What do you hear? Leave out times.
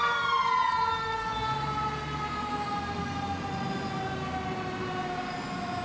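Fire truck sirens: a wailing siren tone falls slowly.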